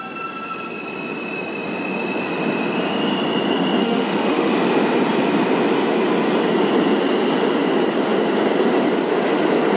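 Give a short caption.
New York City subway train pulling out of the station.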